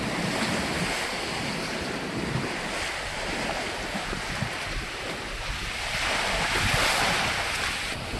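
Sea water rushing and hissing past a sailing yacht's hull and wake, with wind buffeting the microphone; the water hiss swells about two-thirds of the way through.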